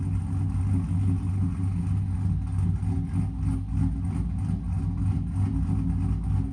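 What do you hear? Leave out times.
Lifted GM pickup's LS V8 with a BTR Stage 2 truck cam, active fuel management deleted, long-tube headers and a catless exhaust, idling steadily with a deep exhaust note and a slightly uneven, choppy rhythm.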